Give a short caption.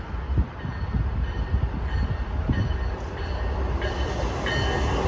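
Metra Electric bilevel electric multiple-unit train approaching along the near track, its rumble growing louder.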